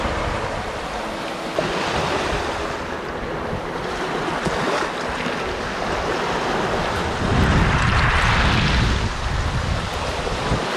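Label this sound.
ocean waves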